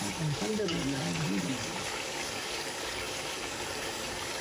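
Meatball koftas frying in oil with whole spices in a pot, a steady sizzle as a spoon turns them. The koftas are being browned (bhuna) in the masala.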